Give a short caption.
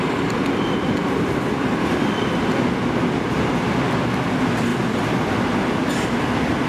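Korail electric commuter train pulling into an underground station: a steady rumble of wheels on the rails.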